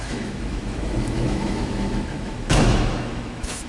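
Elevator machinery or doors rumbling with a low steady hum, then one loud thump nearly three seconds in, and a short hiss near the end.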